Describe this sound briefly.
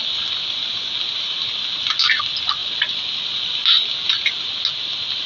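Eggs frying in hot oil in a pan.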